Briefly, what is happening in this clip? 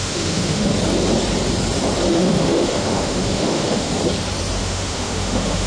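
Steady rushing hiss of a self-service car wash's high-pressure spray, with a low hum from the wash bay's pump underneath.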